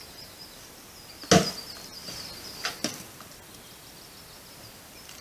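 Knocks from a bear handling a plastic bait barrel: one sharp thud about one and a half seconds in, then two softer knocks a little over a second later.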